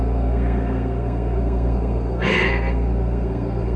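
Steady low electrical hum of room tone, with one short soft hiss-like sound about two and a half seconds in.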